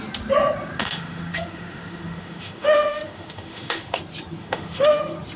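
A dog barking, one short bark about every two seconds, with a few sharp knocks and taps between the barks.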